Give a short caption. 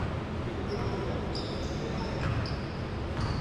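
Basketballs bouncing on a hardwood court in a large echoing gym, with short high sneaker squeaks scattered throughout and a steady hubbub of voices.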